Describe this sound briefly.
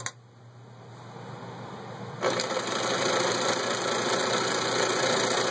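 Bernina Record 830 sewing machine stitching through six layers of denim.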